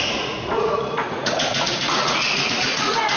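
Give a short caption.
Badminton rally in a large hall.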